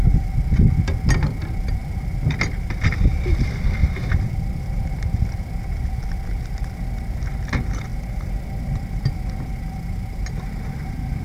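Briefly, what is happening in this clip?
Knife and shellfish shells clicking and knocking against a wooden cutting board on a steel table.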